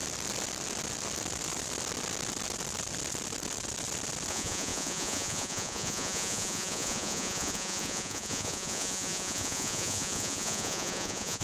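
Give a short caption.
Steady wind rush over a helmet-mounted microphone, with a 2019 Suzuki V-Strom 650's V-twin engine running underneath at a constant cruising speed.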